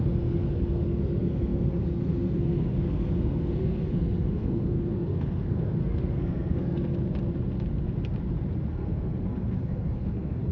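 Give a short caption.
Rotating brushes of a car-wash tunnel working over a car, heard from inside the cabin as a steady low rumble.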